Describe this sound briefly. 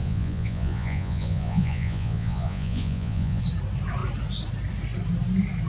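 A bird chirping.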